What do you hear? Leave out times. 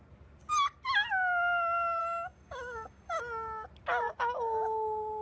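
Golden retriever puppy howling: a series of short and long howls, each sliding down in pitch into a held note.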